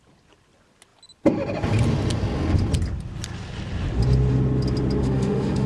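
Boat engine starting abruptly about a second in and running, then picking up to a louder, steady drone about three and a half seconds in.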